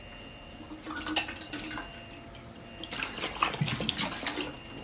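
Liquid sloshing and splashing in a plastic shaker bottle held in shaking hands as someone drinks from it, an irregular splashy clatter that gets busier about three seconds in.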